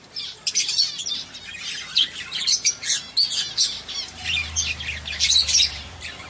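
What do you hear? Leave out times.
A flock of budgerigars chattering.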